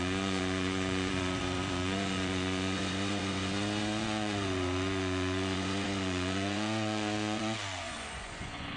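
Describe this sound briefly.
Vintage Husqvarna 90 two-stroke chainsaw cutting through a log at full throttle, its engine note dipping briefly again and again as the chain bites into the wood.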